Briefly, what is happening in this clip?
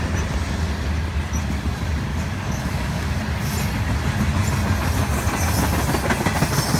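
Freight train's tank cars and boxcars rolling past close by: a steady rumble of steel wheels on the rails, with wheels clicking rhythmically over rail joints.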